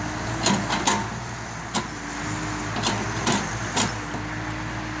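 Hitachi ZX48U-5 mini excavator's diesel engine running under load while it digs, with a whine that comes and goes and about six sharp clanks from the bucket and boom.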